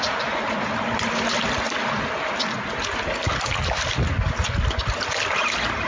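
Steady rush of river water flowing past the bank, with a few faint clicks and low buffets of wind on the microphone.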